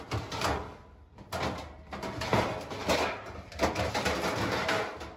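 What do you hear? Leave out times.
Metal baking pans scraping and clattering against each other and the wooden dividers as one is pulled out of an upright pan rack in a kitchen cabinet.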